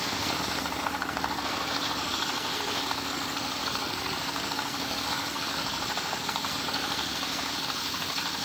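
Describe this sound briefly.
Homemade engine-driven circular saw bench ripping medang timber into beams. The engine runs steadily throughout, and the blade's cutting noise in the wood comes in long passes.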